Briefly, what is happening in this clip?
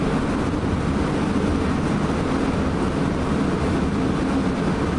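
Odakyu 2000 series electric train running at speed, heard from inside motor car DeHa 2407: a steady, even running noise of wheels, track and traction gear.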